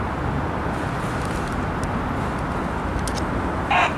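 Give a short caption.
Steady noise of road traffic on the elevated I-95 highway overhead.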